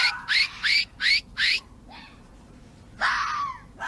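Fox barking: a rapid series of short, high yaps, about three a second, that stops a little under two seconds in, followed by two longer calls that fall in pitch near the end.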